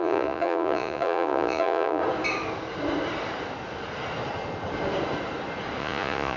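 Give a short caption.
A locomotive's multi-note air horn sounds a series of blasts, long ones and a short one, the last broken into quick stuttering toots.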